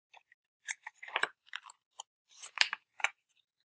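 Paper pages of a hardback picture book rustling and crackling as fingers work at the edge to separate and turn a page: faint, irregular short crackles coming in two bunches.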